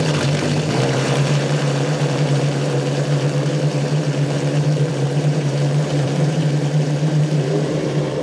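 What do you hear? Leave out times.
Ferrari FXX K EVO's V12 engine idling steadily in a garage.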